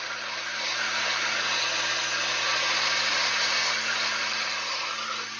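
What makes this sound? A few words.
blender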